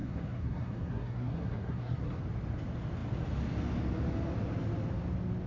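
Road traffic noise: a steady low rumble that swells a little about three and a half seconds in, as a vehicle passes.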